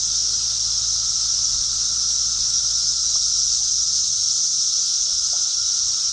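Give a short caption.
Steady high-pitched drone of a summer insect chorus, unbroken throughout.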